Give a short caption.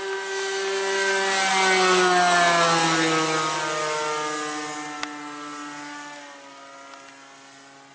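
Radio-controlled Hangar 9 Ultra Stick model plane with an O.S. GT15 single-cylinder two-stroke petrol engine turning a 14x8 wood propeller, running as the plane takes off and flies.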